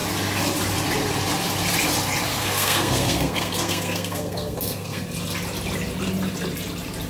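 Running water, steady throughout, over a low hum, with a few light clicks and one louder knock near the end.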